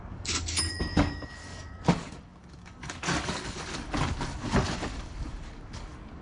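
Cardboard boxes being pulled about and torn open inside a plywood-lined cargo trailer: knocks, a loud thump a little past one and a half seconds in, and scraping and ripping of cardboard. A short, high ringing tone sounds about half a second in.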